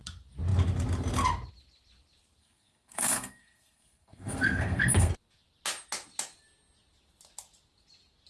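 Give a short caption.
A fork beating a mixture in a glass bowl.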